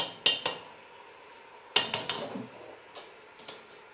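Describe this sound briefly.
A red plastic grater tapped repeatedly against the rim of a metal cooking pot to knock blended ginger off it.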